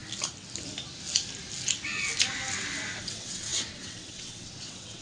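Eating by hand: fingers squishing rice and cauliflower curry together on a steel plate, with wet chewing and mouth clicks. There are several short, sharp clicks, the strongest about one and a half seconds in and again near two and a half seconds.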